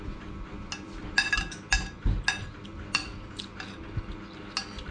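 Metal spoons clinking and scraping against ceramic plates and bowls during a meal: several sharp, ringing clinks spread through the middle seconds.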